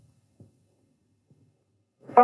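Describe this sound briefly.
Speech: a phrase of narration trails off.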